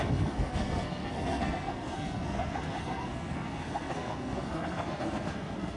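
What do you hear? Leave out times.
Class 455 electric multiple unit pulling away, its traction motor whine rising in pitch over the wheels clattering on the rail joints.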